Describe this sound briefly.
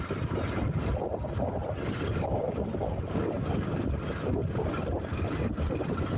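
Steady engine and road noise of a moving vehicle, heard from on board as it drives a winding road.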